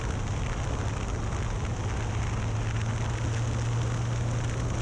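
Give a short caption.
Loud, steady wind rush on the microphone of a motorcycle-mounted camera at road speed, over the low drone of a Yamaha FJR1300's inline-four engine that rises and eases slightly in pitch a few times.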